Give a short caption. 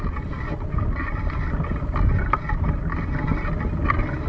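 Bicycle riding over a rough, wet dirt track, heard through a bike-mounted camera: steady wind noise on the microphone and tyre rumble, with frequent small rattles and knocks over the bumps.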